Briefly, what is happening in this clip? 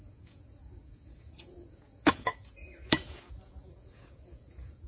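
Steady high-pitched insect chorus, crickets or cicadas, broken by about a dozen sharp knocks at irregular intervals, some coming in quick runs of two or three. The knocks are the loudest sounds.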